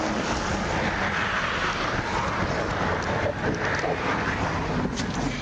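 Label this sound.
highway traffic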